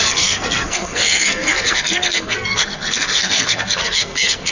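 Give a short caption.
A flock of gulls, mostly black-headed gulls, calling loudly and in many short overlapping cries close by, with wings flapping right beside the microphone.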